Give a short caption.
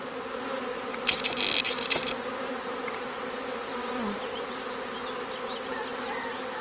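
A honeybee swarm buzzing steadily as it clusters on and moves into a swarm trap, an even hum of many wingbeats.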